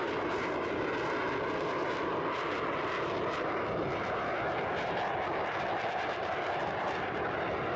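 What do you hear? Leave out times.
General Dynamics F-16AM Fighting Falcon's Pratt & Whitney F100 turbofan at high power, with afterburner lit, as the jet flies a display overhead: a loud, steady jet rumble with tones that sweep slowly up and down as it moves.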